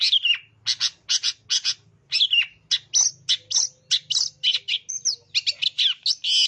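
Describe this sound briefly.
Long-tailed shrike singing.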